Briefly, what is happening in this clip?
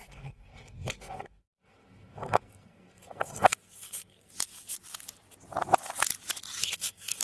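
Scissors cutting through dried clay.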